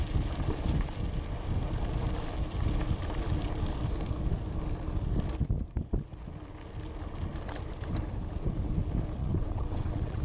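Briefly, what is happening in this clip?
Wind buffeting the microphone over the rumble of mountain bike tyres rolling on a dirt road, with rattles and knocks from the bike over bumps.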